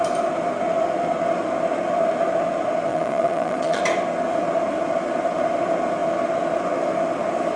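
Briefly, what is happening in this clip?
A steady drone from the oilfield engine and gas setup runs throughout.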